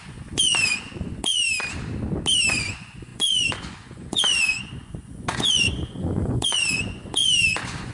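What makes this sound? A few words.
fireworks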